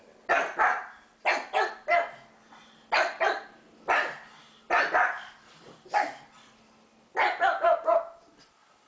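Pugs barking over and over in quick volleys of one to three barks, separated by short pauses.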